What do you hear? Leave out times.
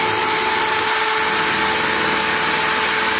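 Electric hand mixer running steadily, its beaters whipping egg whites into meringue.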